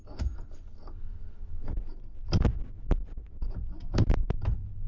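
Metal clanks and clicks as a CV axle is worked and twisted into the splines of the wheel hub on a Can-Am Maverick, with several sharp knocks, some in quick pairs, and a brief metallic ring near the start.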